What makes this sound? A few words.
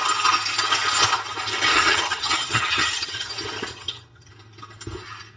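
plastic wrap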